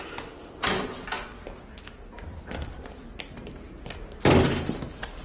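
An interior door opening and shutting, with a few knocks and thuds, the loudest near the end, as a stack of notebooks is set down on a desk.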